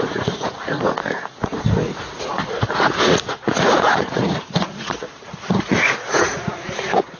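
Indistinct voices, with the scuffs and clicks of a handheld phone being carried while someone walks; a louder rustling noise comes about halfway through.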